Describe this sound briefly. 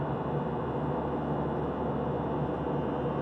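Steady cabin noise of an Airbus A320 in flight, heard from inside the passenger cabin: an even rush of engine drone and airflow with a faint steady hum, unchanging throughout.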